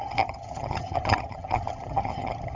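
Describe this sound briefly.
Steady rushing wind noise on the microphone with a heavy low rumble, overlaid by continual small rattles and knocks as the camera travels along a rough dirt trail.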